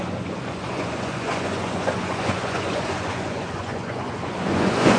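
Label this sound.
waves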